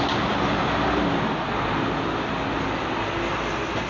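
Truck engine and road noise, steady, with a single sharp knock about a third of a second in.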